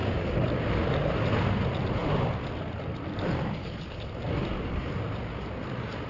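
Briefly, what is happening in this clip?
Steady rushing noise of road traffic and wind on the microphone, slowly growing quieter.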